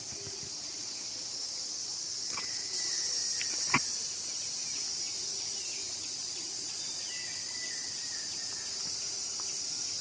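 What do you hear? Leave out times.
Steady, high-pitched insect chorus, a continuous shrill drone.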